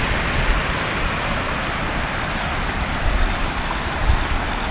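A river flowing, heard as a steady hiss of running water, with wind buffeting the microphone in low rumbling gusts that grow stronger near the end.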